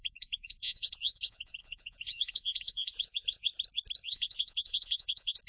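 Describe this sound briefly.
A wild European goldfinch singing fast twittering phrases in five bursts.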